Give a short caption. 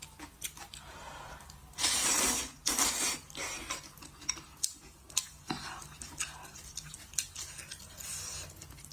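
Wide hand-made noodles in broth being slurped in three loud bouts, with wet chewing and lip smacks in between.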